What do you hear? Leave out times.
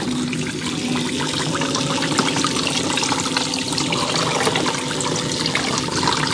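Water running and trickling steadily into a head spa shampoo basin as a client's hair is washed.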